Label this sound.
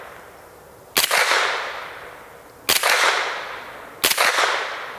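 suppressed pistol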